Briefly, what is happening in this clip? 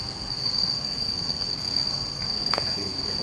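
Steady, high-pitched chorus of insects: one unbroken shrill trill.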